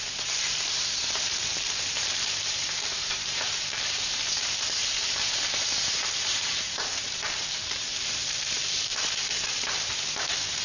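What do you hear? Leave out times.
Lightly oiled salmon steaks sizzling on a hot ribbed grill plate, a steady hiss as they sear grill marks. Occasional brief clicks and scrapes come from the metal spatula and the steaks being moved on the grill.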